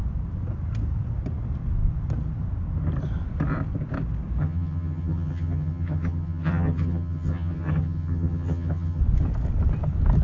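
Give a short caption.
Quickie power wheelchair driving over uneven grass: a steady low rumble from its drive motors and wheels.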